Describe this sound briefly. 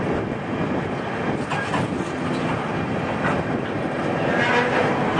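CSX welded-rail freight train rolling past with a steady rumble and clatter of wheels on track.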